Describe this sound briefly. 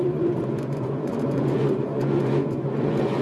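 Opel Astra H OPC's turbocharged four-cylinder engine running hard at speed, heard onboard with wind and tyre noise. The engine note drifts up and down as the car lifts and accelerates through the bends.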